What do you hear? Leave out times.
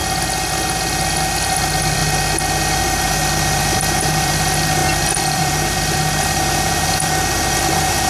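CTV36 milling and drilling machine running steadily.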